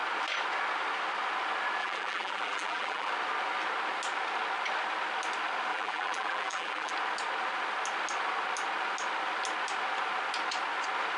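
Small plastic-and-metal clicks from fingers working the angle grinder's opened power switch: one louder click about half a second in, then a string of light, irregular ticks over a faint steady hiss.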